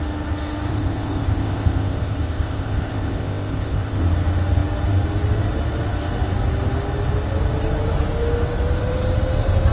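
Airport inter-terminal shuttle train running, its drive whine rising steadily in pitch as it gathers speed over a deep rumble, with a second steady tone underneath.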